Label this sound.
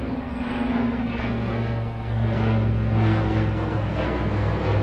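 engine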